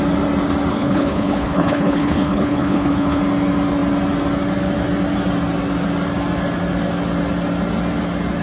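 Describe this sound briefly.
John Deere combine harvester running, a loud, steady machine hum.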